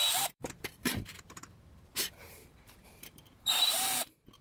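Cordless drill run in short bursts of about half a second, three times, drilling shallow pilot holes of around 2-3 mm for hinge screws in a fibreboard wardrobe door, with a few light clicks between the bursts.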